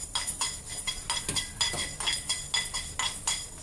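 A metal spoon stirring and clinking against a kadai while fenugreek and mustard seeds dry-roast with no oil, at about three or four ringing clinks a second.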